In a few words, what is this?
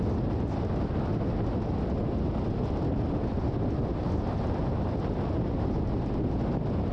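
car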